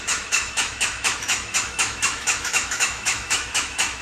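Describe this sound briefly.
Electric starter cranking a Honda CBR250R's single-cylinder engine in three goes, a long one, a short one and a longer one, with an even pulsing rhythm, each stopping abruptly. The engine does not catch.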